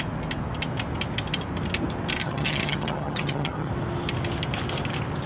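Fishing reel being wound in against the weight of a hooked fish, its mechanism clicking several times a second, over a steady low background rumble.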